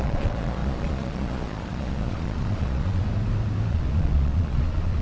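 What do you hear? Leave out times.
City street traffic heard from a moving bicycle: a steady rush of road noise.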